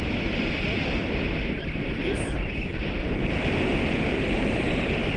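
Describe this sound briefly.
Loud, steady wind rushing over an action camera's microphone in flight under a tandem paraglider.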